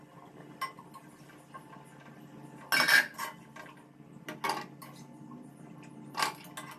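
A metal slotted ladle clinking and scraping against a kadai and a steel plate as fried sweet seedai are scooped out of the oil. The clinks are irregular, and the loudest comes about three seconds in.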